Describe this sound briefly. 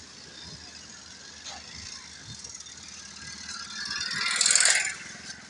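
Motorcycle passing close by.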